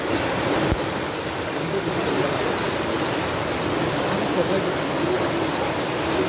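Muddy floodwater rushing and churning down a flooded channel in a steady wash of turbulent water. A faint high chirp repeats about twice a second over it.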